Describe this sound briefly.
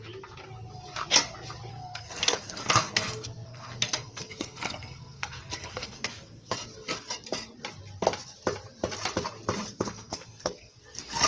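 Irregular clatter of a cooking utensil knocking against a pot, in clusters of sharp knocks, while swallow is being prepared.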